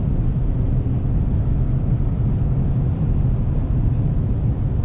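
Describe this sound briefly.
Dodge Ram 1500's 5.7 HEMI V8 heard from inside the cab at autobahn speed: a steady low engine drone mixed with tyre and wind noise.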